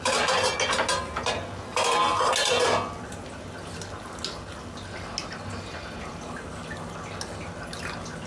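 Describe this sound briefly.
Soaked rice being tipped into a large aluminium pot of boiling water.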